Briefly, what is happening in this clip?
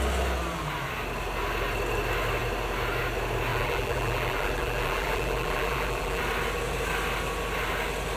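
Heavy diesel engine of a Caterpillar prime mover running steadily while reversing a swing wheel low loader laden with a drill rig.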